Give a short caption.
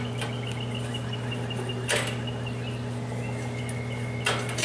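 Band blade of a homemade bandsaw mill being moved by hand along its blade guide.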